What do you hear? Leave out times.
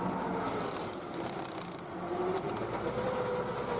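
Farm tractor's diesel engine running steadily under load while its rotary tiller churns dry soil.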